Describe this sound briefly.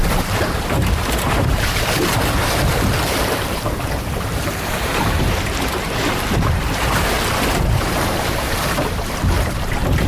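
Water rushing and slapping against the hull of a Melonseed sailing skiff under way in a chop, with wind buffeting the microphone.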